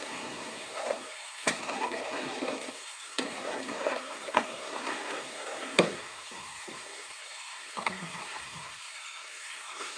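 Steel spoon scraping and clinking against a stainless steel pan while stirring thickening wheat-flour and jaggery halwa. Irregular scraping with a few sharp clinks, the loudest about five and a half seconds in; the stirring grows quieter in the second half.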